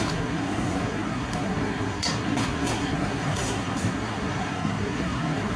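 Steady low rushing noise at a lit gas stove with an empty frying pan heating on it, broken by a few short light clicks and taps.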